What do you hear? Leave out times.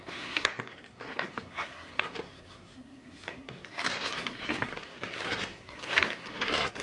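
Paper envelopes and wrapping paper rustling and crinkling as they are handled and folded for packing.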